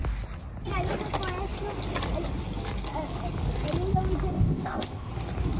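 A young child's high voice talking or calling out in short, unclear snatches over a low, steady rumble.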